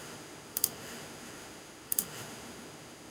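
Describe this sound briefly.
Scattered sharp computer clicks, several in quick pairs, over faint room tone.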